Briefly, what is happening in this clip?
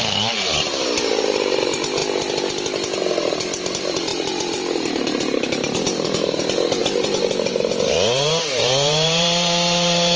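Husqvarna 3120 XP two-stroke chainsaw cutting into a thick hardwood trunk.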